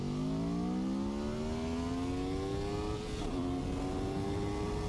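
2021 Aprilia Tuono V4 1100 Factory's V4 engine accelerating hard at full throttle, its pitch climbing steadily. About three and a half seconds in there is a quick upshift, and then it climbs again.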